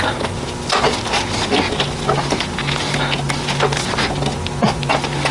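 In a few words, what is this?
hose fitting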